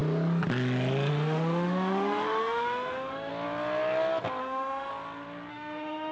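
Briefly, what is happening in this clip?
Tuned Audi RS6 C7 twin-turbo V8s with aftermarket exhausts accelerating hard, the engine note rising and dropping back at each upshift.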